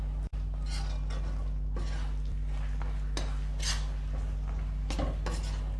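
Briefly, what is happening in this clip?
Metal spatula stirring and scraping a thick syrupy mixture of khoa and nuts around an iron kadhai: irregular scrapes of metal on metal with a few sharper knocks, over a steady low hum.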